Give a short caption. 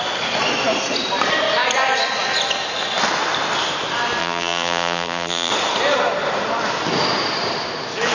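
Echoing sports-hall din during badminton: a mix of voices from around the hall, scattered sharp racket hits on the shuttlecock, and short high squeaks of shoes on the court floor.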